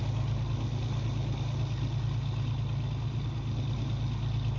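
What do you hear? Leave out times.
An engine running steadily with a constant low drone, under the gushing of thick mud slurry pouring out of a suction dredge's discharge hose.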